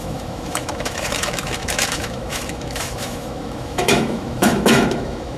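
Gloved hands working inside an air conditioner's outdoor-unit control box: a run of light clicks and taps, then two louder rustling scrapes about four and five seconds in, over a faint steady hum.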